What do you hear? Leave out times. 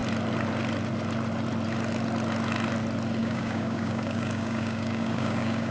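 Bf 109 E-3's Daimler-Benz DB 601 inverted V12 engine running steadily on a ground run.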